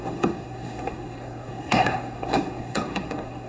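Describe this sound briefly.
Flathead screwdriver and fingers clicking and scraping against the plastic needle housing of a Keurig B70 coffee maker while a rubber holder on the needle is pried up: scattered small clicks at irregular intervals.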